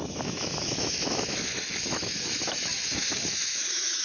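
Ground fountain firework spraying sparks: a steady rushing hiss with dense crackling, easing a little after about two seconds.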